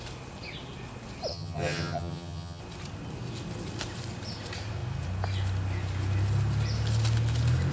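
Wirehaired pointing griffon puppies scuffling in dry leaves as they tussle over a toy bone, with light rustling and a few short squeaks about two seconds in. Small birds chirp in the background, and a low steady hum builds from about halfway through.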